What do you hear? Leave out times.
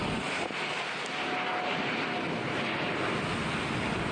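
Jet noise from a climbing Airbus A350-900's Rolls-Royce Trent XWB turbofans at take-off thrust: a steady, dense rush that slowly fades as the jet climbs away.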